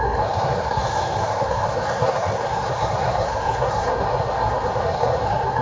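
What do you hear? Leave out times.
Steady machine running noise with a constant mid-pitched whine from a radio-controlled excavator and dump truck at work.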